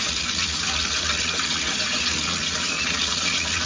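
Steady trickling water with a low, even hum underneath.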